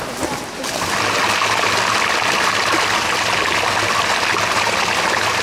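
Steady rush of running water, swelling about a second in and then holding even, with a faint low hum underneath.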